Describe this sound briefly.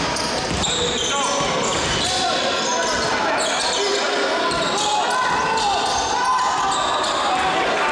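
Live game sound in a basketball gym: a ball bouncing on a hardwood court, with players' and spectators' voices echoing in the hall.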